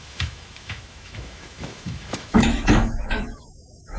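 A desk being searched: faint ticks and taps, then a louder run of clunks and rustling about two and a half seconds in as drawers and papers are handled.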